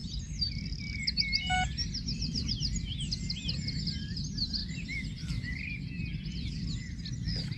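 Dawn chorus: several songbirds singing at once in a dense run of quick chirps and trills, over a low steady rumble.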